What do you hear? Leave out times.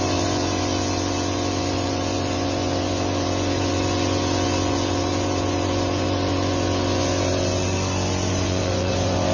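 Air spray gun hissing steadily as it sprays paint onto a bumper, over a steady hum.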